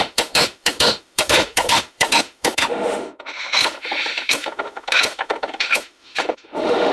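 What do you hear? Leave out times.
Small magnetic balls clicking and snapping together in quick, irregular clacks as sheets of them are laid and pressed into place.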